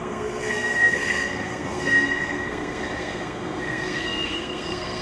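Shizuoka Railway 1000-series electric train pulling away from the station on a curve, its wheels squealing in high-pitched spells, strongest about a second and one and a half seconds in and again near the end, over a steady hum and rolling noise.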